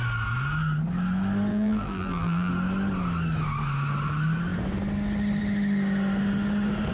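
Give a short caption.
Turbocharged SR20DET four-cylinder in a Nissan 240SX, heard from inside the cabin, revving hard while drifting.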